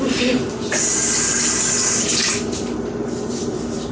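Kitchen tap turned on and running for about a second and a half, a steady hiss of water that starts and stops suddenly.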